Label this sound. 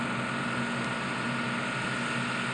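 combine harvester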